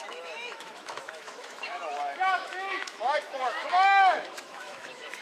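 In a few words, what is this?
shouting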